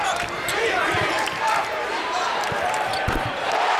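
A basketball dribbled on a hardwood court: a few separate bounces, the loudest a little after three seconds in, over the low background noise of an arena.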